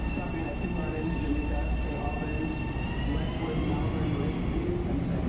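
Long Island Rail Road electric train moving along the platform: a low rumble under a high, two-note motor whine that holds steady, then climbs in pitch about three seconds in as the train gathers speed.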